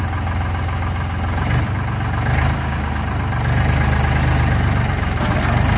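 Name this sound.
tractor engine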